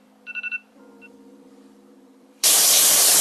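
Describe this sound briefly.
Phone alarm beeping in two short bursts.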